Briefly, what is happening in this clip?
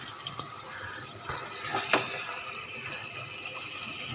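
A spoon serving cooked potato and capsicum curry into a ceramic dish, with a few light clicks of the spoon against the dish.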